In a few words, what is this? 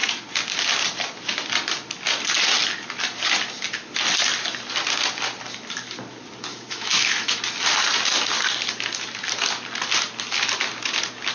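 paper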